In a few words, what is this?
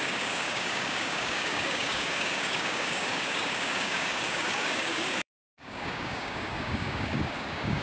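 stream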